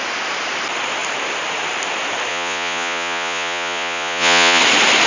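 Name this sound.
creek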